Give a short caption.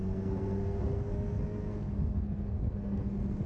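Two-stroke sports motorcycle engine heard from on board at riding speed, over steady wind noise. It holds a steady pitch for a long stretch.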